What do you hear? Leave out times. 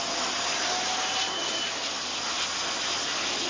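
Alpha Jets passing overhead.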